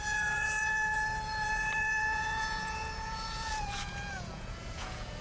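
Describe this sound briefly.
Electric RC jet's brushless motor and small cut-down propeller whining in flight.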